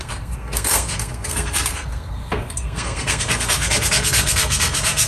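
Plastic credit card rubbed over the paper-backed vinyl decal on a steel toolbox, burnishing the decal down onto the wet-applied surface. A few single scrapes at first, then quick back-and-forth rubbing strokes from about three seconds in.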